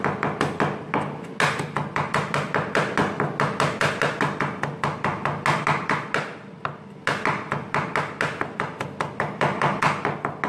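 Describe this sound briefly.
Broad kitchen knife mincing fresh garlic and ginger on a wooden cutting board.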